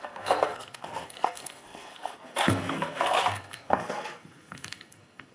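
Handling of a cardboard ammunition box and its plastic tray of 404 Jeffery rifle cartridges: cardboard sliding and rustling, the tray scraping out, and light knocks and clicks as it is set down and lifted. Loudest about half a second in and again around two and a half to three and a half seconds in, then much quieter near the end.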